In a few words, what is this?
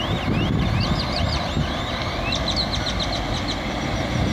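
wind, birds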